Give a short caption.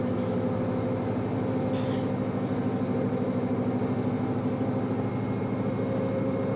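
Cabin sound of a 1996 New Flyer D40LF transit bus under way: the Detroit Diesel Series 50 engine and Allison B400R transmission droning steadily, with road noise.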